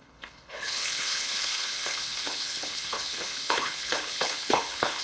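Finely diced onion tipped into hot oil in a stainless steel pot: a loud sizzle starts suddenly about half a second in and keeps on, with scattered sharp crackles through it.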